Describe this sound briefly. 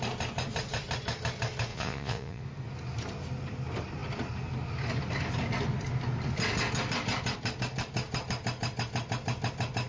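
Hydraulic breaker on a Caterpillar 320D2 excavator hammering into a concrete road slab in rapid, evenly spaced blows, over the steady hum of the excavator's diesel engine. The hammering stops briefly several times and starts again.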